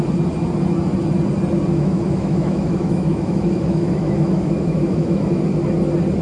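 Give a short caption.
Steady, loud machine drone with a constant low hum and faint high whine, the parked airliner's ground systems (auxiliary power and cabin air-conditioning) heard at the open cabin door.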